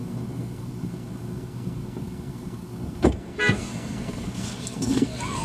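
Steady low hum of an idling vehicle engine, with a few knocks and rattles after about three seconds and a loud thump at the very end.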